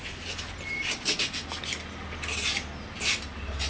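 A small knife blade scraping the skin off a fresh bottle gourd (lauki), in short, irregular strokes.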